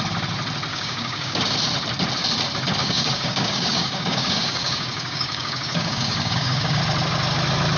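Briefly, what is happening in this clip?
Diesel tractor engine working a front-end loader, its pitch rising and falling with the throttle as the bucket digs and lifts.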